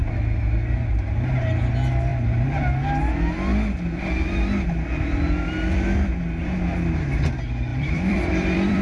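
Original works Lancia Delta Integrale Group A rally car's turbocharged four-cylinder engine, heard from inside the cabin, with the revs climbing and falling several times as the car accelerates and backs off.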